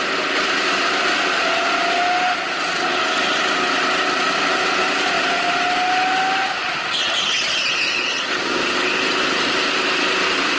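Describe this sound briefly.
Rental go-kart engine at racing speed, heard on board.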